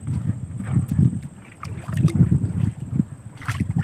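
A man moving about in a small wooden boat while paying out a rope line of crab traps: irregular low thuds and rumbles from the hull and gear, with a sharper knock near the end.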